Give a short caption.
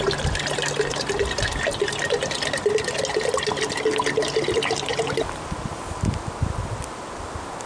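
Water pouring from a plastic bottle into a glass jar.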